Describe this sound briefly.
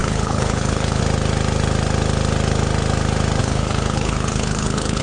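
Bison 3 kVA petrol generator running steadily at constant speed.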